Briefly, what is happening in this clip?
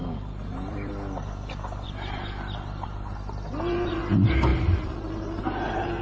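An animal calling: a few short cries that rise and fall.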